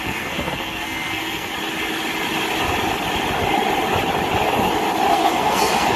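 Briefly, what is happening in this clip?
A 7 line subway train of R188 cars pulls into an underground station and runs along the platform.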